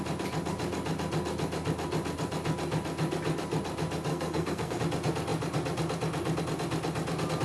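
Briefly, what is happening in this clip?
CNY E900 computerised embroidery machine stitching a design: a rapid, steady clatter of needle strokes as the hoop carriage steps the fabric about. After the repair of its jammed drive and dead power supply, the machine is running through a test embroidery.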